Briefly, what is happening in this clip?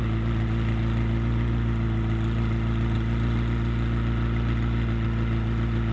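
McLaren 600LT's twin-turbo V8 with a Fi straight-through exhaust idling steadily.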